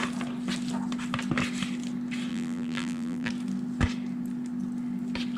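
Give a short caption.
Light scraping, taps and knocks of a kitchen utensil against a mixing bowl and loaf pan as thick, wet bread batter is scooped in.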